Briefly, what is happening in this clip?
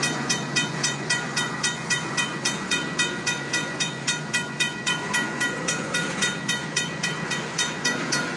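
Freight cars rolling past close by at a grade crossing, their wheels running on the rails.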